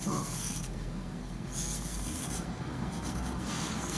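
Pencil scratching across thin white card, drawing lines in three or four short strokes of up to a second each.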